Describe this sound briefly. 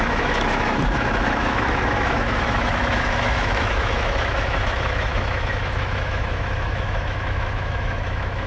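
2006 Kenworth T800 heavy truck's diesel engine idling steadily.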